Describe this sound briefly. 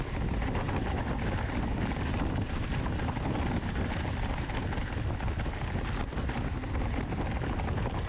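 Hardtail mountain bike descending a forest dirt trail at speed: a steady rush and rumble of wind buffeting the camera microphone, mixed with tyres rolling over leaf-covered dirt and the bike rattling over the bumps.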